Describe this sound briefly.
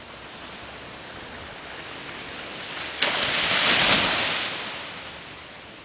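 Ocean surf: a steady wash of small waves.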